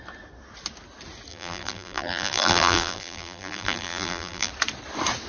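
Scattered snaps and knocks of wood and spruce branches, with one loud, sharp crack about two and a half seconds in.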